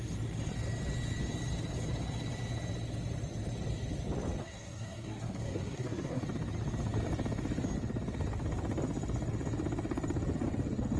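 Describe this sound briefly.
A Mil Mi-8-type twin-turbine helicopter running at close range: steady rotor noise with a high turbine whine.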